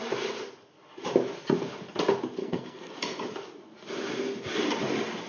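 Cardboard box with foam packing inserts being handled: rubbing and scraping of cardboard, with several sharp taps and knocks as the flaps are moved.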